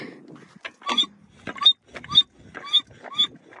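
A child's voice making a string of short, high, squeaky noises, about two a second, made on purpose to see whether the creature dislikes the sound.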